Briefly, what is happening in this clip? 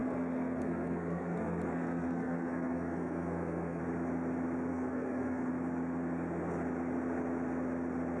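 Turboprop airliner heard from inside the cabin in cruise: a steady drone of propellers, engines and airflow.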